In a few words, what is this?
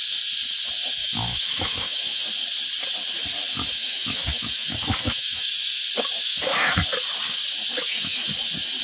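wild boar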